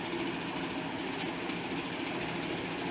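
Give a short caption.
Motor-driven molino grinding mill running steadily as it grinds chiles into mole paste.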